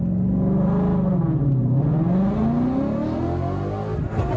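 Car engine pulling hard under acceleration: the revs hold, drop about two seconds in as for a gear change, then climb steadily again. A brief crackle of sharp pops comes near the end.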